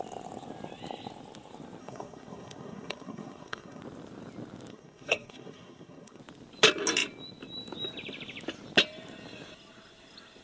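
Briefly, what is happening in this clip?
Liquid poured from a kettle into a ceramic teapot.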